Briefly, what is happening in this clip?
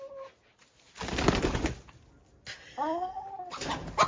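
Hens clucking and squawking as they are caught and held for wing clipping.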